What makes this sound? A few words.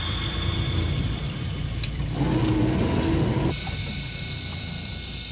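boat wake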